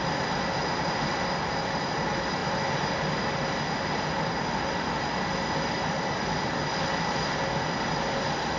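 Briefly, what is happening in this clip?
Twin jet engines of a Blue Angels F/A-18 Super Hornet running at ground idle after start-up. A steady rushing noise carries several steady high whining tones.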